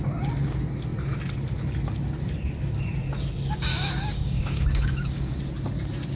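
A kitten gives one short, wavering meow about halfway through, over a steady low hum.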